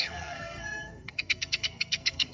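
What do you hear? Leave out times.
Caged scaly-crowned babbler calling: a short call with falling glides.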